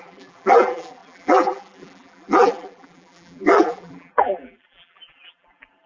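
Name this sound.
dog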